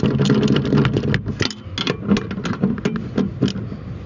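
Ratchet and socket on a short extension undoing tight 12 mm bolts: a run of irregular sharp metallic clicks and knocks, over a low steady hum.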